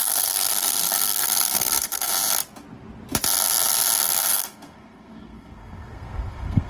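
Electric arc welding on steel floor framing: a steady crackling hiss in two welds, the first stopping about two and a half seconds in, the second after a short pause lasting about another second, then the arc goes quiet.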